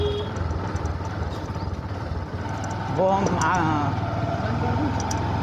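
Motor scooter engine running steadily while riding along a street, with low wind and road rumble.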